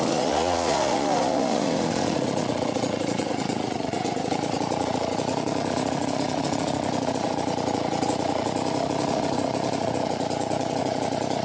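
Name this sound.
chainsaw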